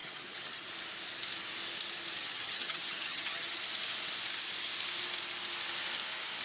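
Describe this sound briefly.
KATO N-gauge 115-series model train running on layout track: a steady rolling hiss of wheels on rail with a faint steady hum.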